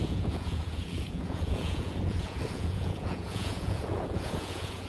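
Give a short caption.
Motorboat engine running with a steady low drone, with water rushing along the hull and wind buffeting the microphone.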